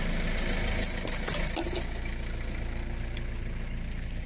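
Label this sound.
coins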